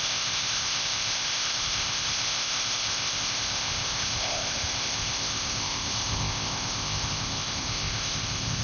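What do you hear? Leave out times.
Meat sizzling on the hot domed grill of a moo kata hot pot, a steady hiss.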